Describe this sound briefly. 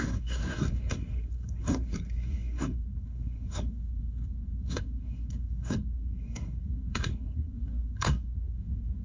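Orange slime with clay mixed in, kneaded, stretched and poked by hand: soft crackling and tearing with scattered sharp pops and clicks.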